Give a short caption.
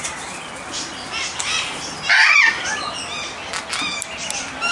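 Patagonian conures calling.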